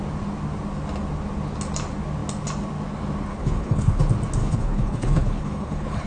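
Typing on a computer keyboard: scattered keystroke clicks in short runs, about two seconds in and again through the middle.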